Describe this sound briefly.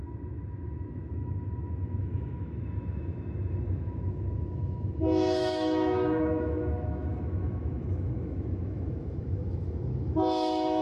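Providence and Worcester freight train nearing a grade crossing: the low rumble of its diesel locomotives grows steadily louder.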